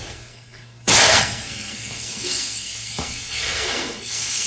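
Paslode compact 30-degree pneumatic framing nailer firing once into a pine 2x4 about a second in: one sharp, loud shot that dies away quickly. The nailer is set to bump fire, which the user blames for it double-nailing.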